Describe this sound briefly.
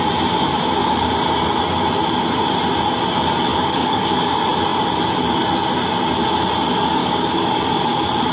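Steady roar of a blowtorch flame burning.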